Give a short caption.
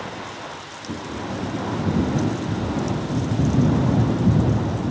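Rain and muddy floodwater rushing across a road, a continuous noisy roar.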